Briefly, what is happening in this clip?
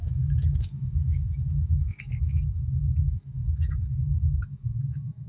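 Bangles on the wrists clinking and jingling in scattered light clicks as the hands move, over a loud, uneven low rumble.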